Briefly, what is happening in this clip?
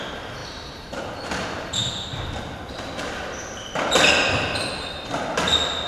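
A racketball rally in an echoing squash court.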